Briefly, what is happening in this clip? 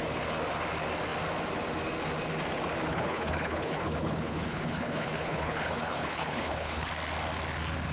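Sikorsky VH-60N WhiteHawk helicopter running loud and steady, a constant mix of rotor and turbine-engine sound.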